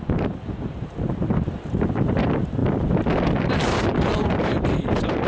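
Strong wind blowing across the camera's microphone: a loud, gusting rumble that swells and dips.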